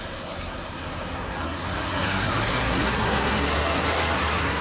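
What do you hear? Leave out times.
A car drives past.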